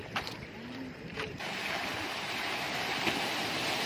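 Sea water in the shallows: a couple of small splashes at first, then, from about halfway through, the steady, growing rush of a breaking wave's whitewater washing in.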